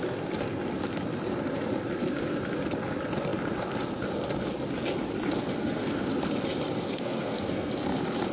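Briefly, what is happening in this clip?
Model freight train running along the track, heard from a camera riding on one of its wagons: a steady rattling running noise with frequent small irregular clicks.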